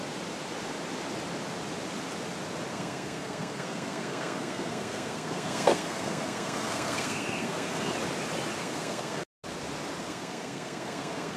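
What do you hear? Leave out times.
Steady wash of ocean surf breaking.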